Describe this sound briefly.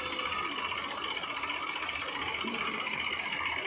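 Diesel engines of a JCB backhoe loader and a Massey Ferguson 7250 DI tractor running steadily.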